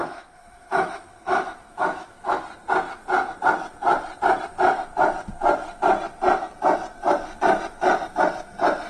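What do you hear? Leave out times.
Steam-locomotive chuffing from a Gauge 1 class 52 model's ESU LokSound sound decoder as the model runs.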